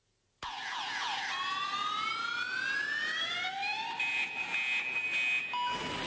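Car alarm going off, starting suddenly under a second in and cycling through its tones: a long rising whoop, then a steady, high, pulsing tone.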